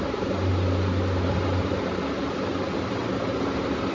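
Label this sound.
machine hum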